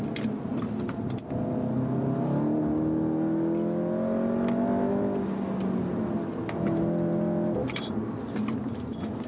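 2013 Volkswagen Golf GTI's turbocharged 2.0-litre four-cylinder engine heard from inside the cabin under load, revs rising and falling repeatedly through the bends, with a sudden shift in pitch about seven and a half seconds in. Loose keys jangle in the cabin now and then.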